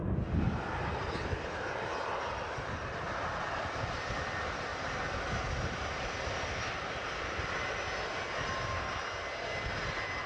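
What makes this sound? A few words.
jet engine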